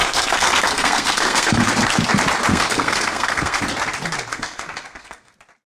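Audience applauding, many hands clapping at once; the applause fades and cuts off to silence near the end.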